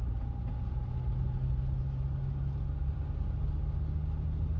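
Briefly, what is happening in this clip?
Car engine and road noise heard from inside the cabin while driving, with a steady low rumble.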